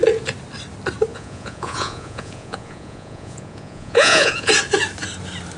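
A woman crying: short gasping sobs at the start, then a loud drawn-out sob with a rising and falling pitch about three and a half seconds in.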